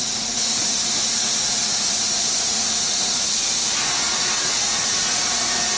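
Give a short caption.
A 5-axis CNC router's spindle and bit cutting a groove in a wooden board: a loud, steady, high-pitched hiss and whine.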